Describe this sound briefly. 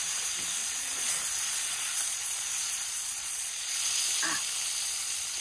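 Steaks sizzling and frying in a pan on a portable gas camping stove, a steady hiss.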